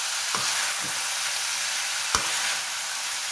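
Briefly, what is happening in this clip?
Metal spatula scraping and tapping in a wok.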